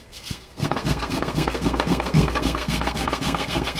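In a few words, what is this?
hand plane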